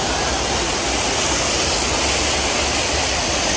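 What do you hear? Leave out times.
Steady rushing noise of falling water, with a few soft low thumps along the way.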